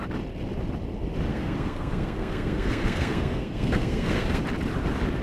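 Loud wind rushing and buffeting over the camera microphone from the airflow of a paraglider in flight, rising a little in strength about halfway through.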